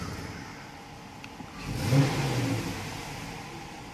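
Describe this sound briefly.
Dodge Challenger R/T's 5.7-litre HEMI V8 with exhaust cutouts, idling.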